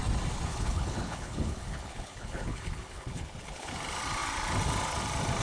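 Small Chinese-made motorcycle running while it is ridden slowly along a street, engine sound mixed with road and wind noise. The sound cuts out for an instant just after the start.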